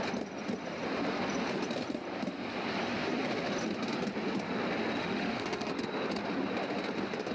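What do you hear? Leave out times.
5-inch gauge miniature train running along its raised track, heard from on board: a steady rush of wheels on the rails with occasional faint clicks.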